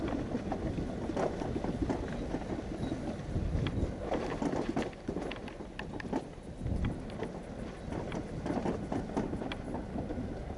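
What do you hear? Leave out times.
Trek 1120 bicycle towing a Burley Coho trailer, rolling over a dirt single-track trail: rough tyre rumble with irregular clicks and rattles from the bike and trailer. Wind on the microphone.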